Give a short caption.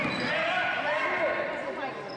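A basketball being dribbled on a hardwood gym floor, repeated bounces heard under indistinct voices of players and spectators.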